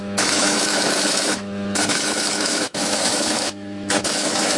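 Small hobby stick (arc) welder welding chain links with welding rods: the arc crackles and sizzles in several runs of about a second each, broken by short pauses in which a low hum is left.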